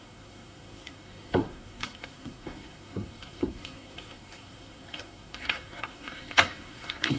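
Knife cutting a block of butter on its paper wrapper: a scattering of soft, irregular clicks and taps as the blade meets the countertop, with the wrapper paper rustling, starting about one and a half seconds in.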